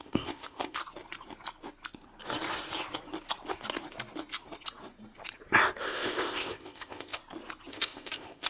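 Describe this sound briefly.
Close-miked mukbang eating sounds: chewing and crunching of food, with about eight louder slurps of wide noodles and soup spread through.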